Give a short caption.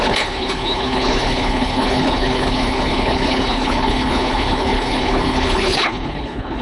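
Rollback tow truck's hydraulic wheel-lift raising the rear of a semi truck: the engine-driven hydraulic system runs with a steady whine under load.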